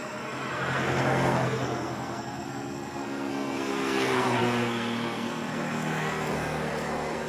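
Two motor vehicles passing by on the road in turn, the first about one and a half seconds in and the second about four and a half seconds in, each engine note swelling, dropping slightly in pitch as it goes by, and fading.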